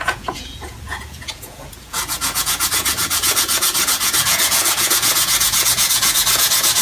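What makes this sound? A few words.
shell rubbing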